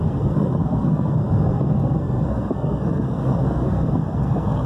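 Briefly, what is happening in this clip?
Steady road and engine noise heard from inside a car's cabin as it drives along a rough, patched and potholed asphalt road.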